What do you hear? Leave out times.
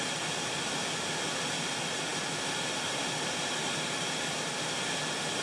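Steady cabin noise inside a car: an even rush of air from the air-conditioning blower over the engine's low hum, with no change throughout.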